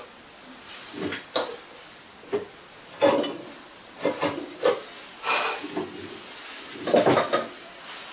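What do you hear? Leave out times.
Hand-pushed carving chisel paring thin shavings from very hard keyaki (Japanese zelkova) wood: a series of short scraping cuts, separated by a few sharp clicks and knocks of the tool on the wood.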